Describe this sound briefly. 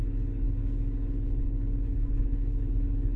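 Steady engine drone and low rumble heard inside a MAZ-203 city bus under way.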